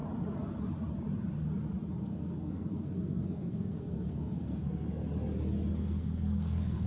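An engine running steadily: a low rumble with a few held low notes, growing somewhat louder in the second half as if drawing nearer.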